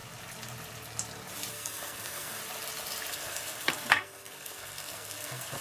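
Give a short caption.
Spring rolls deep-frying in oil in a wok, sizzling steadily.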